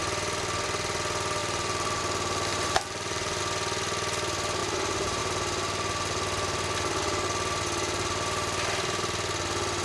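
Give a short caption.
A small forestry machine's engine runs steadily, its note wavering slightly as the crane works.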